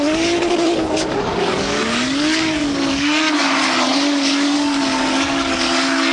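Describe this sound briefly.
Drift cars sliding at high revs with tyres squealing.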